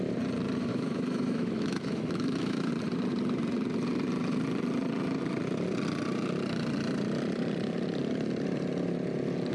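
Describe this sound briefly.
Small single-cylinder minibike engine, a Predator 212cc four-stroke, running steadily at cruising speed, with the engines of other minibikes riding in the group around it.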